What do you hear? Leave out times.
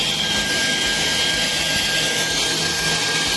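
Dyson V11 Extra cordless stick vacuum running steadily while pushed over carpet: a constant high motor whine over the rush of air.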